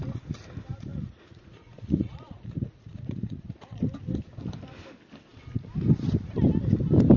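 People's voices talking, in speech the transcript did not catch.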